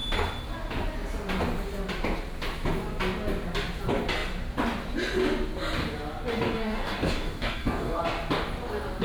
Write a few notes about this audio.
in the station platform, Frog sound